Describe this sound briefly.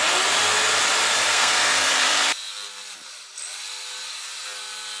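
Jigsaw cutting a curve into a wooden ceiling-fan blade.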